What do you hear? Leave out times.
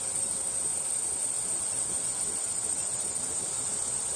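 Bosch brake lathe turning a brake rotor, its cutting bits shaving the rotor faces with a steady high-pitched hiss over the running machine.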